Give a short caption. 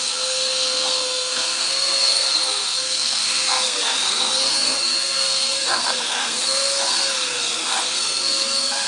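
Small electric motors and rotors of an Air Hogs Helix 360 remote-control flying toy, whining steadily, the pitch dipping and recovering several times.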